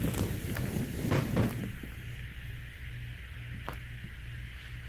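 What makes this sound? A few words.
dog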